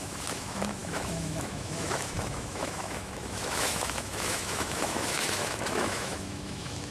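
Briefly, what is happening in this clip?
Footsteps swishing through tall grass, with a few sharp clicks and knocks scattered through.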